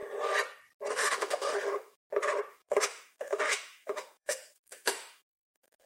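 Metal utility scraper blade scraping excess plumber's putty from around a sink drain flange in a stainless-steel sink: about eight short scraping strokes, the first ones longer, stopping a little over halfway through, with only faint rubbing after.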